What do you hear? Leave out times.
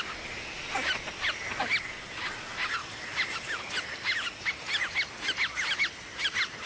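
Great crested grebe chicks peeping: many short, high, downward-sweeping calls coming irregularly over a steady high piping. These are the chicks' begging calls while they are being fed.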